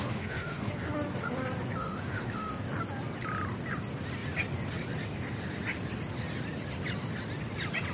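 Insects trilling in a steady, rapidly and evenly pulsing chorus, with faint short chirps scattered through it.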